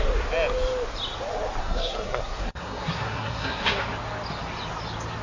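Pigeon cooing faintly in a repeated phrase, with small birds chirping higher up. The sound cuts off abruptly almost two and a half seconds in. After that comes a different background with a steady low hum and scattered bird chirps.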